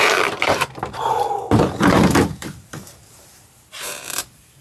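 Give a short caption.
Plastic action-figure packaging being handled and pulled apart: rapid rustling, crinkling and clicks of the plastic tray as the figure is worked free.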